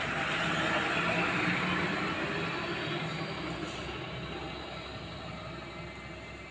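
Loaded cargo truck's diesel engine pulling uphill as it passes close by. It is loudest a second or two in, then fades steadily as the truck climbs away.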